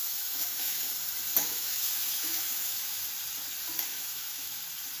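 Spiced mustard-oil gravy sizzling in a stainless steel kadhai as a metal spoon stirs whole pointed gourds through it, with a sharp knock of the spoon against the pan about a second in and lighter taps later.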